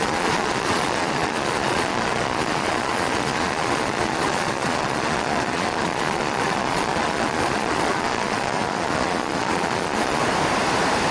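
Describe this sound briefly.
Waves breaking on a beach in a rough sea: a steady, even rush of surf.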